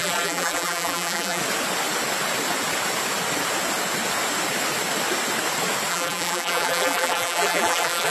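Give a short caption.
Running water of a stream: a steady rushing, its level stepping up and down a few times. A thin, steady high tone sits above it.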